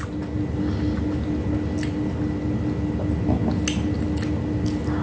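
Close-up mouth sounds of a person chewing soft boiled okra, with a few sharp wet clicks and smacks, over a steady low hum.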